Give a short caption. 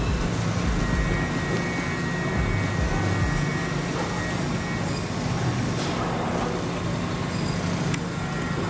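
Steady machinery noise on an eyeglass-frame factory floor: an even hiss with a constant low hum and faint steady whines.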